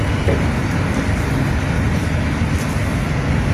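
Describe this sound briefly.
Steady low rumbling background noise with a few faint high ticks scattered through it.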